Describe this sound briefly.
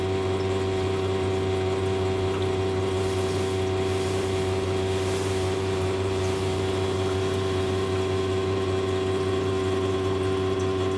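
Steady hum of a small motor with a constant tone.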